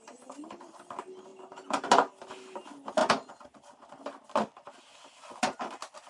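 A truck's plastic wheel-well liner being pressed and worked into the fender arch by gloved hands: several sharp plastic clicks and knocks at irregular intervals, about one a second.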